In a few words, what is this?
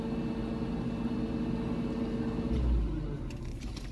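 vehicle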